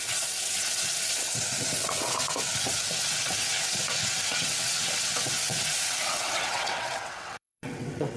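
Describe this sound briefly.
Chopped garlic, onion, carrot and zucchini sizzling in oil as they are stir-fried in a small saucepan, with a utensil stirring and scraping.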